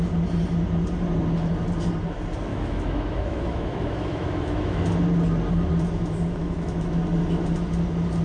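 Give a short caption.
Mercedes-Benz Citaro C2 hybrid city bus standing at a stop.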